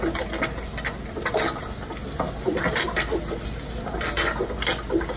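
Steady low machine hum with scattered small knocks and clicks.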